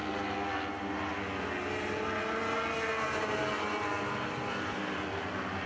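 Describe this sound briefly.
A field of Lightning Sprint cars, each powered by a 1,000cc motorcycle engine, running flat out around a dirt oval. Several engine notes overlap and drift in pitch as the cars circle the track.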